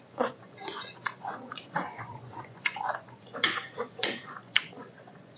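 Close-miked chewing and biting of people eating chicken soup, with irregular wet smacks and small clicks.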